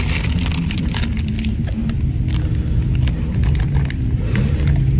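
A paper flour bag crinkling and rustling in the hand as flour is shaken out of it, in irregular clicks and crackles over a steady low rumble.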